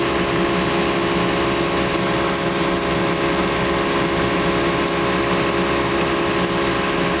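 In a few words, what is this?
motor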